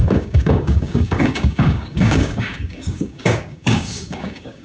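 Several people running up carpeted stairs: a quick, irregular string of footfall thuds, with a louder thump near the end.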